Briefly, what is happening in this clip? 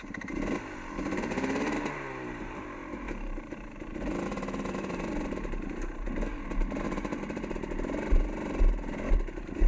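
Dirt bike engine revving up and down as the bike pulls away and rides a rough trail.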